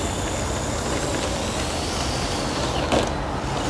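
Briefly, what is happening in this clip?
Small radio-controlled 6x6 pickup truck's electric drive motor and gears whining, the pitch rising and falling several times as the throttle is worked.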